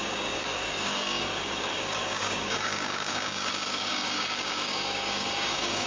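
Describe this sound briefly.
Wood lathe running with a steady hum while a turning tool cuts a small spindle blank.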